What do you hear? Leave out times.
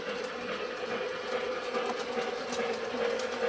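Lionmaster Southern Pacific cab-forward model locomotive and its K-Line ore cars running fast on the layout track.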